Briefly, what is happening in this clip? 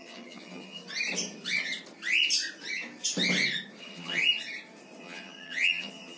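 Caged cockatiels calling.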